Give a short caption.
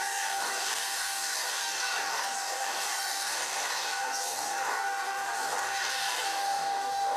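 Bench belt sander running, with a steady motor whine, as a 304 stainless steel tube pie cut is pressed onto the belt: a continuous grinding hiss of metal being sanded, flattening the cut face and deburring its edge. The hiss dips briefly a couple of times.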